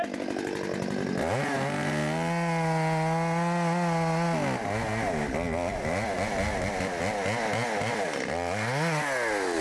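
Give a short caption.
Stihl two-stroke chainsaw being revved up and down several times, its note rising and falling.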